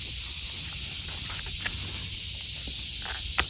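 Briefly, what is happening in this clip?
A steady high hiss of woodland background sound. Over it come a few sharp clicks and snaps from a knife cutting golden oyster mushrooms off a log.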